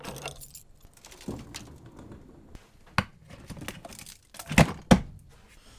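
Keys jangling and clicking in a disc padlock on a trailer door, then a run of clicks and knocks as gear is handled in the trailer. Two loud knocks come close together about four and a half seconds in.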